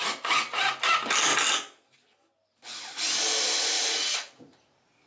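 Makita cordless impact driver driving a screw into the pine tray frame in a quick run of short bursts. After a pause, a Makita cordless drill runs steadily for about a second and a half, drilling a pilot hole in the end of the frame.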